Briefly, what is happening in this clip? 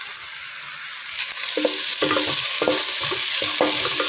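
Diced green beans, onion and carrot sizzling in hot oil in a nonstick pan.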